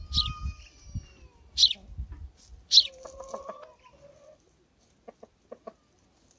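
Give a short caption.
Chickens in a yard.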